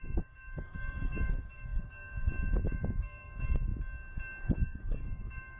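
Railroad grade-crossing warning bell ringing steadily while the crossing gate arm rises, the end of the warning cycle after a train has cleared. A strong, uneven low rumble runs underneath.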